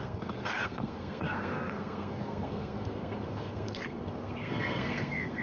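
Soft breathing and a brief kiss between two people, with a few short bird chirps in the background.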